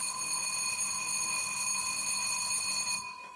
Couloir de la SEGPA, collège de Saint-Estève, Pyrénées-Orientales, France - Sonnerie de l'intercours
Preneuse de son : Aurélie
17 March